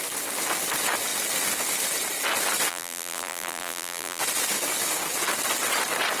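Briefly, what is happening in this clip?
Bicycle tyres rolling over a loose gravel road: a steady crackling hiss of grit and stones with many small clicks, picked up by a bike-mounted camera.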